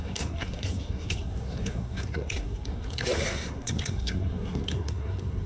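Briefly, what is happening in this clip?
Close-miked chewing of pasta and meatballs.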